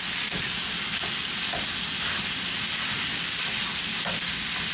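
Ground beef frying with onions, garlic and butter in a frying pan, sizzling steadily while a wooden spatula stirs it, with a few sharp taps of the spatula on the pan.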